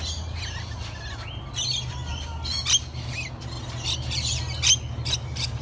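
Rainbow lorikeets screeching: many short, high squawks, one after another every second or so, over a steady low hum.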